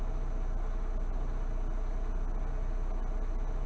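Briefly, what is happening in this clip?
Semi truck's diesel engine idling steadily, heard from inside the cab.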